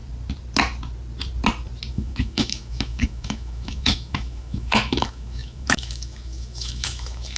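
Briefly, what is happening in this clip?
Hands poking, stretching and pressing white fluffy slime, giving a string of sharp pops and crackles.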